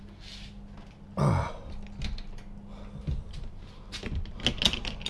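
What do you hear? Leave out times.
Padlock and metal hasp on a sheet-metal enclosure door being unlocked and handled.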